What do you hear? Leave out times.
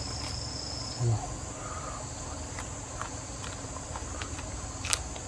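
A steady, high-pitched drone of forest insects that stops abruptly late on, with scattered crackles and rustles of dry palm leaves and twigs underfoot as a barefoot person walks and stoops in the leaf litter.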